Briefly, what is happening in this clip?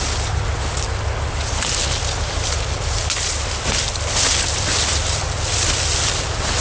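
Loppers cutting through rhododendron twigs and branches: irregular sharp snips and cracks, dozens of them, over continual rustling of leaves and twigs as branches are cut and pulled away.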